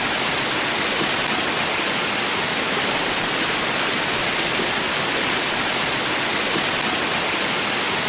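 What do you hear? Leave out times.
Waterfall: a steady, unbroken rush of falling water, even throughout with no separate splashes or other events.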